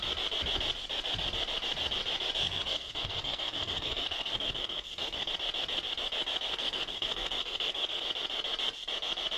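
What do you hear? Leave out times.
SB7 spirit box sweeping through radio stations: a steady, loud hiss of static with a fast flicker in it, broken by a few brief dropouts.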